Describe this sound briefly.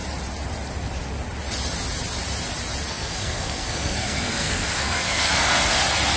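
High-pressure water jets of a touchless car wash rinsing foam off a car, a steady hiss of spray striking the body.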